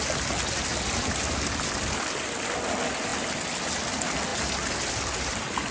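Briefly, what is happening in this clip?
Wind blowing across the microphone.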